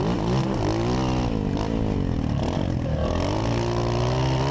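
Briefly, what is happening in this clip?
Honda CRF 230F's single-cylinder four-stroke engine under way on a dirt trail, revs rising and falling over and over with throttle and gear changes.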